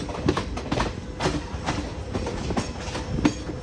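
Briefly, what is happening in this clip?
ICF passenger coach running at speed on the rails: steady rumble with the wheels clacking in quick, irregular knocks over the rail joints.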